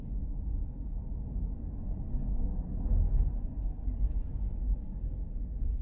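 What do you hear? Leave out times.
Car driving, with a steady low rumble of engine and road noise. Under it runs an engine hum that shifts in pitch now and then, and a few faint clicks.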